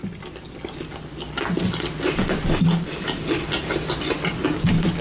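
A person biting into a fast-food sandwich and chewing, with wet mouth clicks and smacks that come thicker from about a second in.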